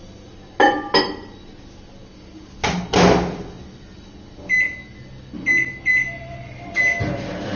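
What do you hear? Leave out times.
Samsung microwave oven: two light knocks as the mug is set inside.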